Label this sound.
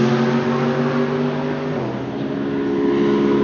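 race car engine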